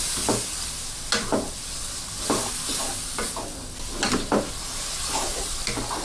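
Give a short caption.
Rice noodles sizzling in a wok of simmering sauce while a wooden spatula stirs and scrapes them against the non-stick pan.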